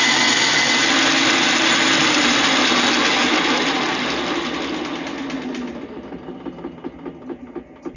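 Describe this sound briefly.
Milling machine running with an end mill cutting the stepped face of a metal block: a steady machining noise with a whine over a low hum.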